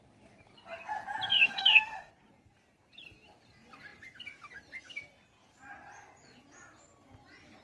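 Caged sooty-headed bulbuls singing in bursts of quick, chattering notes, with one louder, drawn-out call about half a second in.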